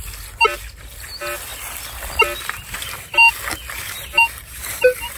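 Minelab Vanquish 540 metal detector giving short beeps of varying pitch as the coil is swept over the ground, about eight blips with the loudest about three seconds in.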